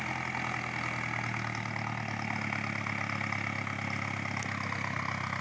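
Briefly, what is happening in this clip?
Mahindra Arjun tractor's diesel engine labouring under the load of two trailers of sugarcane.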